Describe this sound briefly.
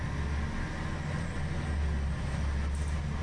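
Wright Solar bus on a Scania chassis heard from inside the passenger saloon: the diesel engine's low drone and road noise as the bus drives. Loud for the first two-thirds.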